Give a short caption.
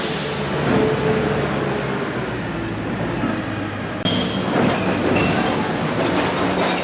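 CNG-powered Amrep automated side-loader recycling truck running with its hydraulics working as the tipped body comes down and the truck pulls away.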